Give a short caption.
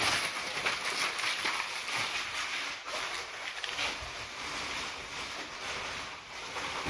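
Sheets of white packing paper being crumpled and pressed by hand into a cardboard carton: continuous crinkling and rustling, full of small crackles.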